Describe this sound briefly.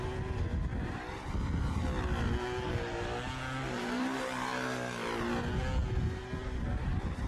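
Engine of a control-line aerobatic (F2B) model airplane running continuously.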